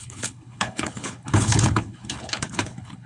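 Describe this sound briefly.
Irregular small clicks and taps from handling multimeter test leads and wires on a microwave oven's high-voltage capacitor.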